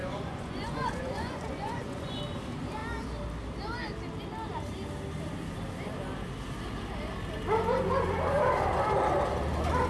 Escandón, Ciudad de México, D.F., Mexico - El barrio
Just around the corner! Mexico City!